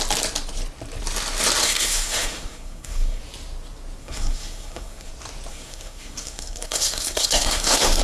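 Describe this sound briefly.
Foil wrappers of Panini Contenders football card packs crinkling and tearing open.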